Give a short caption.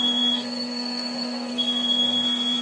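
Radio receiver audio: a steady hum under a high whistling beat note, the 27 MHz test signal picked up by a near-field probe.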